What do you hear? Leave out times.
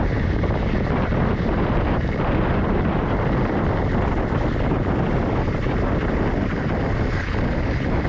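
Steady wind rush buffeting a GoPro Hero 10's microphone on a moving mountain bike, mixed with the rumble of the bike's tyres rolling over gravel road.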